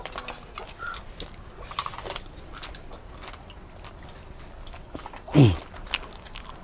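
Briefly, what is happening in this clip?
People eating rice and curry with their hands from steel plates: chewing and the mixing of rice, with many small clicks and clinks throughout.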